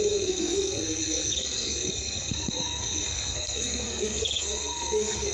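Night insects such as crickets trilling steadily at two high pitches, with low, indistinct sounds underneath and two soft knocks a little past the middle.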